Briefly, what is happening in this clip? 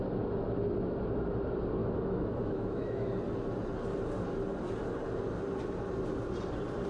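Steady, loud machine drone with a constant hum, unbroken throughout.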